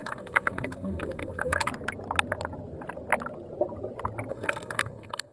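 Choppy sea water splashing and slapping against a kayak, over a low rumble, fading out near the end.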